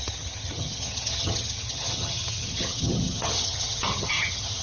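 Ground chana dal paste sizzling in hot spiced oil in a pan. A steel spatula scrapes and taps against the pan several times as it is stirred. The sizzle drops away shortly before the end.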